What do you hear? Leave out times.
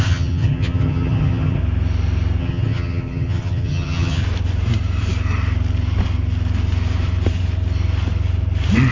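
A steady low mechanical hum, like an idling engine or machinery, throughout, with occasional scraping and rustling of items being handled in a dumpster.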